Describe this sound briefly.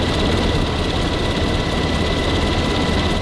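Helicopter running, with a heavy low rumble and a steady high turbine whine. The sound changes abruptly several times.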